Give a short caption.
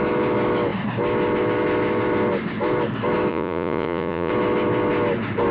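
Steam locomotive whistle sounding several tones at once in a series of about six blasts, some short and some long. After the blasts the train carries on running with a steady rattle.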